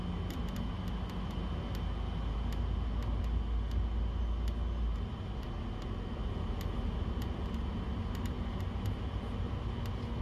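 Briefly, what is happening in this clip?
City bus in motion: steady engine and road noise.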